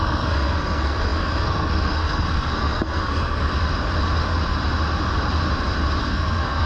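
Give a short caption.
Rental go-kart's small petrol engine running hard at racing speed with a steady, high engine note, and wind buffeting the onboard microphone.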